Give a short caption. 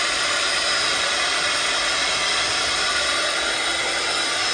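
Craft heat gun blowing steadily, drying freshly inked ribbons.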